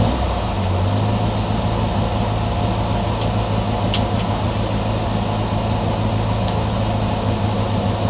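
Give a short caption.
Citroën AX GTI rally car's four-cylinder engine idling steadily, heard from inside the cabin.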